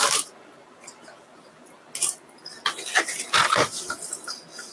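A brief rustle, then a few light taps and knocks, loudest about three and a half seconds in, as a cardboard 2019-20 O-Pee-Chee Platinum hockey card box is handled and set down on the table.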